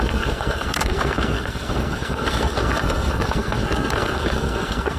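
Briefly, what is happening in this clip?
Bicycle riding fast along a woodland dirt trail: steady rush of wind on the microphone with tyre and frame rattle, and a few sharp knocks from bumps.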